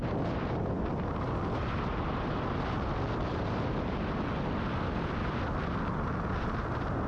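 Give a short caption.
Wind buffeting the microphone on a moving Royal Enfield Hunter 350 motorcycle, a heavy continuous rush with the bike's engine and road noise underneath.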